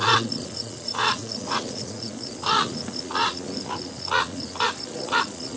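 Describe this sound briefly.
Countryside soundscape.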